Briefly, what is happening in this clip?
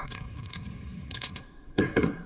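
KitchenAid stand mixer running, its flat beater whipping cream cheese frosting.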